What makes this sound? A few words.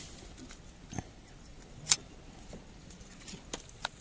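deep frying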